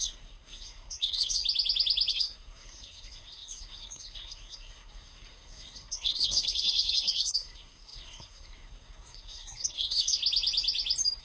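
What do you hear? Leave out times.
A caged songbird singing: quick, scattered high twitters.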